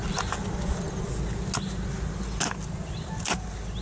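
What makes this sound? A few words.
hoe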